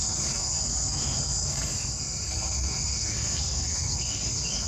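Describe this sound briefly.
Steady high-pitched chorus of insects.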